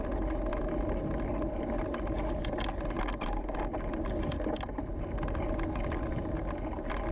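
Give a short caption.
Mountain bike riding on a paved road, heard from a handlebar-mounted action camera: steady wind noise and tyre rumble with frequent rattling clicks from the bike.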